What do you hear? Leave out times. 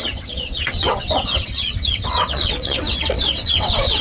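A flock of young chickens cheeping and clucking without pause, a busy stream of short high calls with louder single clucks here and there.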